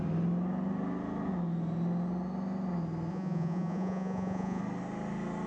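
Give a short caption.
Ford Mustang's engine and exhaust running under load on a chassis dyno.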